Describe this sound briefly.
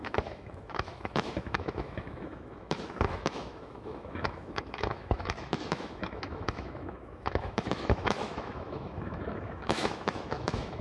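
Fireworks display.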